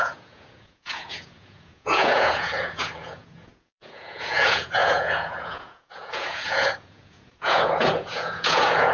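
A woman breathing hard from exertion: a series of audible breaths, roughly one a second, with short silences between.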